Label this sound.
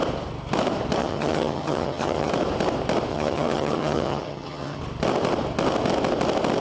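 fireworks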